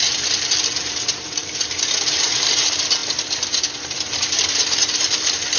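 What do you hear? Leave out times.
Industrial crosscut paper shredder tearing paper between its steel cutter shafts: a dense, continuous crackling and rattling.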